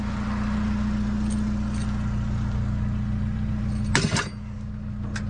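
Vehicle engine idling steadily with a constant low hum, with a short clatter of knocks about four seconds in as something is set among the scrap in a pickup's bed.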